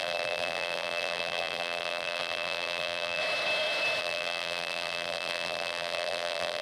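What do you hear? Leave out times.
O-gauge model freight trains running on three-rail track: a steady rolling rush of metal wheels and motors, with a high steady whine over it.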